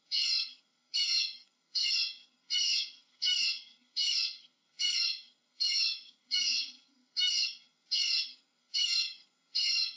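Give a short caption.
Eurasian bullfinch calling.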